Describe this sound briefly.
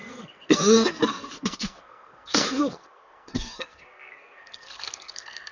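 A person coughing and clearing their throat: a string of about eight harsh coughs with short pauses between them.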